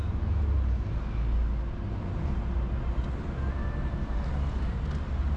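Steady low outdoor rumble, cutting off abruptly near the end.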